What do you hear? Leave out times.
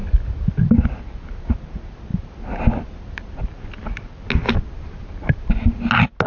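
Muffled underwater knocks, clicks and scrapes from a spearfishing rig and camera housing moving among submerged branches, with a tilapia held on the spear shaft. The knocks come irregularly.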